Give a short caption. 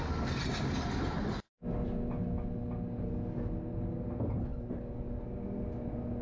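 A Hakodate city streetcar pulling into a street stop alongside, its wheels running on the rails. After a cut, a steady hum with several held tones and rail noise from inside the moving streetcar.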